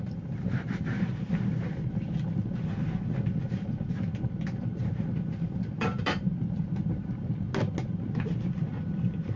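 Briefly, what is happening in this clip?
Dishes, containers and utensils being handled and put away at a kitchen dish rack: scattered knocks and clinks, several sharp ones, over a steady low hum.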